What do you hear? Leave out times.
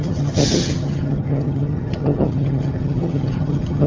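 JR Kyushu 783 series electric train running along the line. A steady low hum is overlaid with irregular knocks and clacks from the wheels on the track.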